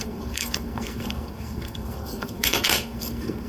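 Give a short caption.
Hands crushing and crumbling crunchy dyed blocks of powdery chalk-like material, giving scattered sharp crunches and crackles.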